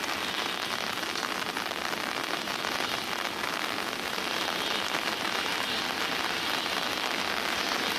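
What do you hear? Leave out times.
Heavy rain falling steadily with a constant hiss.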